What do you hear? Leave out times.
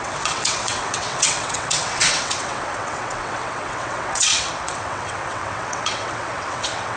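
Irregular single metallic clicks and clinks from a ratchet and long extension working a bolt deep inside an engine, over a steady low hum.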